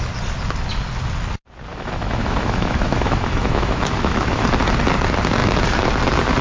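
Heavy rain falling on open water: a steady hiss of drops striking the surface, with a low rumble underneath. The sound drops out for an instant just under one and a half seconds in, then returns and grows louder.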